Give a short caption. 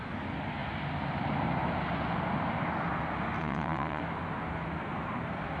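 A passing motor vehicle.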